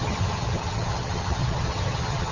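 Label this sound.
wild animal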